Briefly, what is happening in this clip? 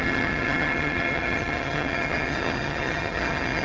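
Mi-8 helicopter's twin turboshaft engines and rotor, heard from inside the cockpit in flight: a loud, steady drone with several high, steady whining tones over it.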